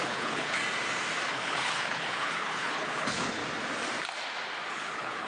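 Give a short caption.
Ice hockey play on an indoor rink: a steady hiss of skates scraping the ice, broken by several sharp clacks of sticks and puck.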